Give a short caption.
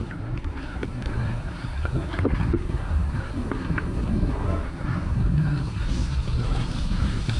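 Mountain bike riding over a rough dirt trail, with wind buffeting the camera microphone in a steady low rumble and the bike rattling in scattered clicks and knocks.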